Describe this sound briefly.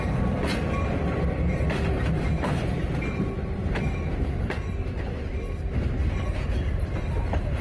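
Diesel switcher locomotive pulling passenger coaches slowly past.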